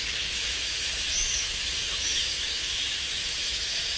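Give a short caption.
Electroacoustic performance built from rural field recordings: a steady hiss-like ambient texture over a low rumble.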